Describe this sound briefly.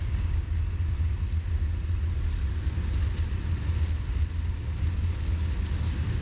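Ducati Multistrada motorcycle engine running steadily at riding speed, a deep rumble under a constant rush of wind on the microphone.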